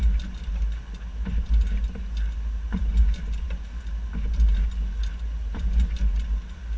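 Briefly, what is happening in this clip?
Low rumble of a slowly moving vehicle, heard from a camera at its rear hitch, with scattered light clicks and rattles from a loaded hitch-mounted platform bike rack as it rolls over speed bumps.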